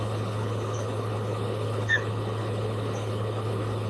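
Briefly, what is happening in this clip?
Steady low electrical hum and outdoor background noise on a nest webcam's microphone.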